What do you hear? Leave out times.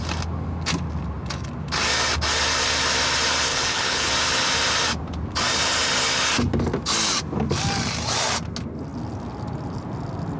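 Cordless electric ratchet with a 15 mm socket spinning out a car's oil pan drain bolt in several loud bursts.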